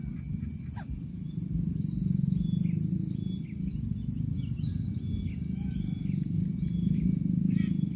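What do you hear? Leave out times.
Steady low rumbling noise, with scattered short high chirps from small birds and a steady high-pitched insect drone over it.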